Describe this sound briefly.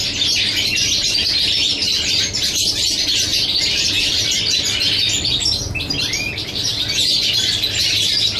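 A flock of European goldfinches singing and twittering together.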